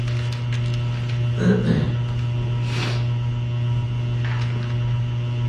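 Steady low electrical mains hum through the church sound system during a pause in speech, with a brief faint noise about three seconds in.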